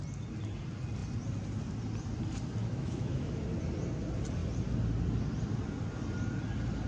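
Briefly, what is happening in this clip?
Steady low rumble of outdoor background noise.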